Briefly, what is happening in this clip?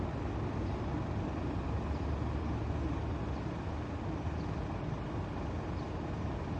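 A fire engine's diesel engine running steadily.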